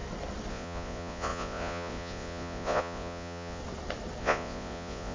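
Cabbage and onion pakoras deep-frying in hot oil in a steel kadai, with a steady sizzle. A metal spatula turns them and clinks against the pan four times; the loudest clink comes about four and a half seconds in.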